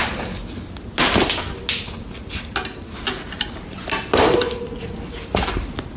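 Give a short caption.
A bicycle tyre being worked by hand along a wheel rim, its bead snapping and clicking against the rim edge in irregular sharp snaps, a few much louder than the rest.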